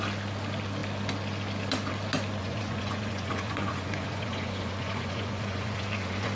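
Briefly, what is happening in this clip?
Chicken drumsticks sizzling in sauce in a frying pan, while a spoon stirs and bastes them, clinking sharply against the pan now and then.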